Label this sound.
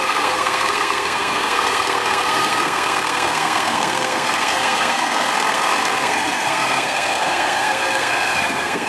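tractor engine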